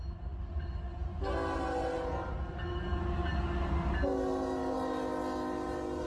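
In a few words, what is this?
train horn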